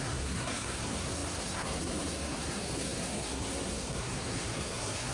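Steady rushing of Hedge Creek Falls, water pouring down over rock.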